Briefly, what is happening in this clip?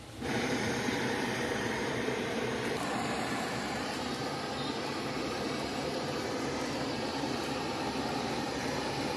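Hose-fed gas blowtorch flame singeing a plucked duck.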